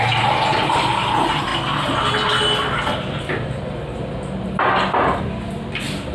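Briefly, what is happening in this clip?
Meal sounds of dahi pakhala, watery rice with curd, being mixed and scooped by hand on a plate, wet and splashy.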